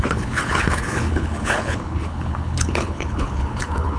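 Close-up eating sounds: a metal spoon clicking against a glass bowl of chicken soup, with wet chewing and sipping mouth sounds between the clicks.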